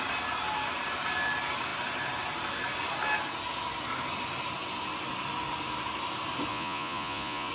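Sawmill machinery running steadily: a continuous rushing noise with a faint steady whine.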